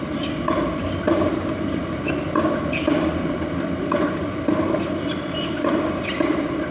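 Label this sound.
tennis ball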